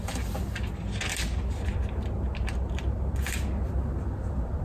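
Paper pages of a book being turned, a few short crisp rustles, the loudest about one and a half seconds in and another about three and a half seconds in, over a low steady room hum.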